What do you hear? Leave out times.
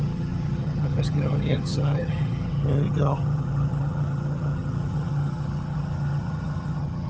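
Steady low drone of an idling engine, unchanging throughout.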